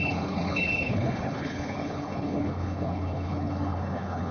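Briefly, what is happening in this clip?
Takeuchi TL8 compact track loader's diesel engine running steadily.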